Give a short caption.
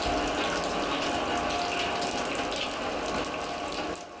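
Rain falling on a steel drum.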